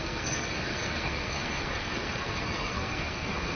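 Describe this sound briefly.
Steady low rumble of a pickup truck rolling slowly past, over general street noise.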